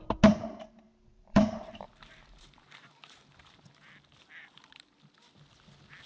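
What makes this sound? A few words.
shotgun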